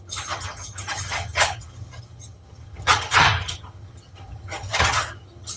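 Kitchen knife cutting through a watermelon half and its rind down onto a plastic chopping board: a quick run of short scraping strokes in the first second and a half, then three separate strokes, the loudest about three seconds in.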